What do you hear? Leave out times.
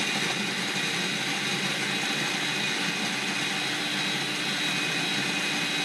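Small food processor's motor running steadily, its blade chopping banana and nuts into a thick paste.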